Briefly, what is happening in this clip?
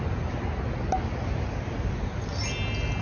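Steady low rumble of passing city traffic on a multi-lane avenue.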